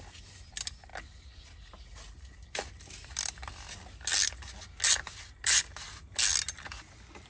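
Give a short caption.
Ratchet wrench clicking as a 76 mm cap wrench turns the oil filter housing cap loose.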